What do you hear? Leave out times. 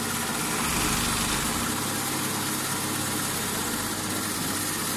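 Sewing machine running steadily as it stitches an embroidered appliqué flower onto fabric.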